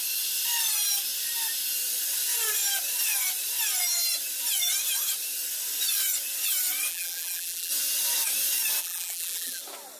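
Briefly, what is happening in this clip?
Handheld power tool cutting through thin sheet steel: a steady rasping cut with a wavering metallic squeal.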